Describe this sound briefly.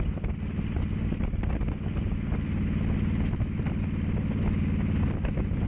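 Cruiser motorcycle's engine running steadily at cruising speed, heard from the rider's seat, with wind rush over the microphone.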